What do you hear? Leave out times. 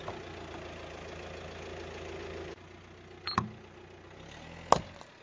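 A car tyre rolling onto ceramic cups and crushing them: several sharp cracking and shattering breaks.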